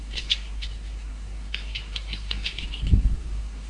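Computer keyboard keys clicking as text is typed: a short run of about five keystrokes, a pause, then a quicker run of about a dozen. A louder low thud comes about three seconds in.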